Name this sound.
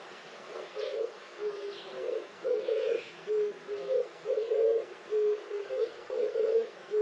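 dove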